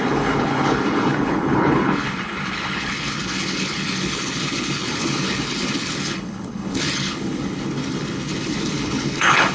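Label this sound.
torch flame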